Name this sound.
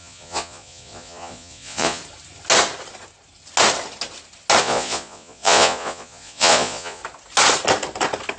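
strikes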